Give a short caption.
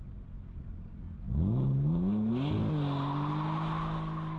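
Several cars accelerating hard away one after another, among them a BMW Z4 roadster, a BMW 3 Series Touring and an Audi TT. Their engines rev up with rising pitch, drop at each gear change and climb again.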